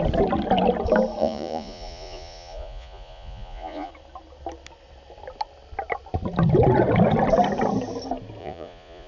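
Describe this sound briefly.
A diver breathing underwater through a demand regulator.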